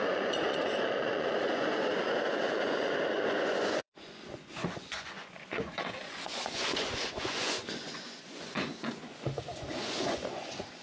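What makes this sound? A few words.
camp stove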